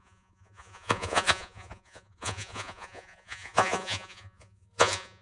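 Plastic blister packaging crinkling and tearing as it is pulled open, in four short bursts.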